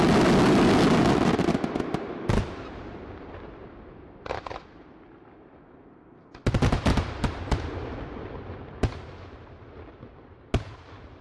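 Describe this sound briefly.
Aerial fireworks display.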